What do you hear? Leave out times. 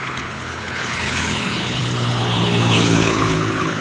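Motor vehicles passing, their engine noise swelling and fading several times over a steady low engine drone.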